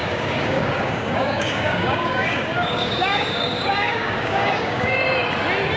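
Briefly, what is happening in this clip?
Basketball being dribbled on a wooden court amid the constant hubbub of many voices in a large hall.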